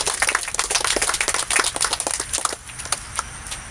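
A small audience applauding, the claps thinning out and stopping about three seconds in.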